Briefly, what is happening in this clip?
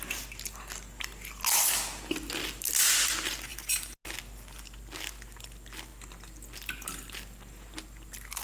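Close-miked eating of crisp fried Indian street snacks.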